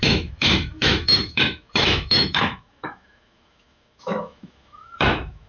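Hammer blows on red-hot iron on a blacksmith's anvil: a quick run of about ten ringing metal strikes, roughly three a second, then a pause and one more strike near the end.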